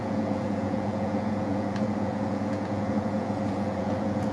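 Steady mechanical hum of a split-type room air conditioner running, with several low held tones and one clearer tone above them.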